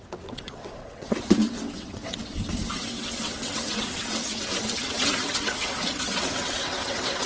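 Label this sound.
water pouring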